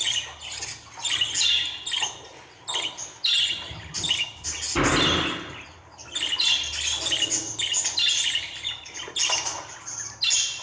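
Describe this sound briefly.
Budgerigars chattering continuously: rapid high chirps, warbles and squawks.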